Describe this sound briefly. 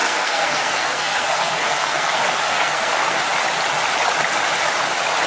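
Stream water flowing steadily.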